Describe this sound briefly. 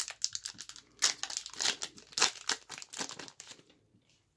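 Foil wrapper of a 1990-91 Skybox Series II basketball card pack being torn open and crumpled by hand.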